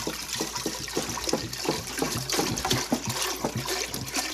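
Water pouring from a plastic jug into a stainless steel stockpot. It splashes steadily in quick, uneven pulses.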